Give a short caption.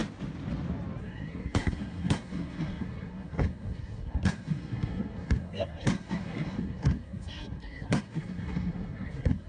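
Aerial firework shells bursting.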